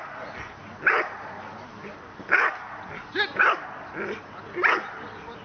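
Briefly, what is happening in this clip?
A dog barking steadily at a helper in the guard-and-bark phase of IPO protection work, holding him without biting the sleeve.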